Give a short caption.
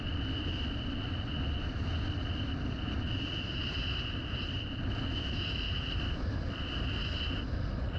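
Wind buffeting the microphone with rushing water while windfoiling, a heavy steady rumble. Over it a thin high whistle comes and goes.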